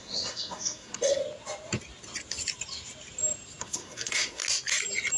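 Soft rustling of banana leaf being handled, then a quick run of sharp clicks from about three and a half seconds in as a small stapler drives staples through the folded leaf.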